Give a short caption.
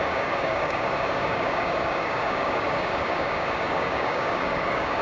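Bombardier Dash 8-Q400's Pratt & Whitney PW150A turboprop engines and propellers running at taxi power, a steady drone heard from inside the cabin beside the wing.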